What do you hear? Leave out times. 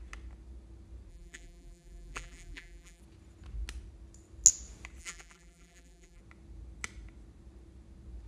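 Small clear plastic glitter pots and containers being handled and opened: scattered sharp clicks and light taps of plastic.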